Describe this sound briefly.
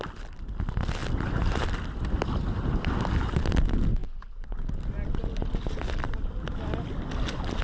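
Kayak paddles churning and splashing lake water in hard strokes, with spray pattering sharply against the camera close by and wind buffeting the microphone.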